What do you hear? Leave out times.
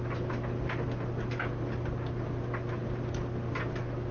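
Clothes dryer running with a steady low hum, its tumbling load making irregular light clicks and ticks.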